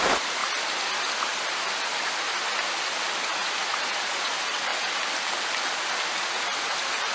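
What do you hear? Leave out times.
Rain falling steadily, a dense patter with no distinct tones.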